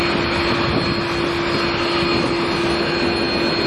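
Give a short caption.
Airbus A380's jet engines running: a loud, steady jet roar with a constant low hum and a thin high whine.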